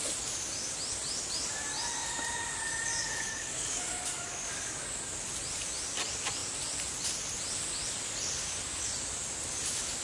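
Forest ambience dominated by a steady, high-pitched insect chorus that wavers up and down in pitch with repeated short falling sweeps. A faint two-tone call is held for a second or two about one and a half seconds in, and a few light clicks come around five and a half seconds in.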